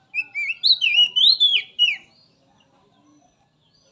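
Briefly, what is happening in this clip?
Oriental magpie-robin (kacer) singing.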